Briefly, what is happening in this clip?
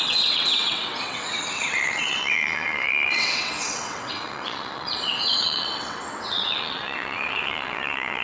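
Forest ambience in the evening: several birds singing and calling over one another in a continuous chorus of chirps and trills, over a steady background hiss.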